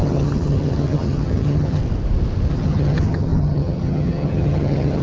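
Wind buffeting the microphone over breaking and washing surf, with a couple of faint clicks about three seconds in.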